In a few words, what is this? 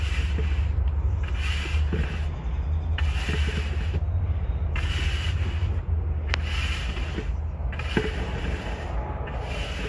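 broom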